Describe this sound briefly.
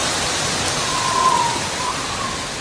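Steady rushing noise of wind through forest trees.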